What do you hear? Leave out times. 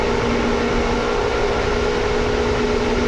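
Seibu 2000 series electric train running on board: a loud, steady whine of the traction motors and gearing, several tones slowly rising in pitch as it gathers speed, over a continuous rumble of wheels on rail.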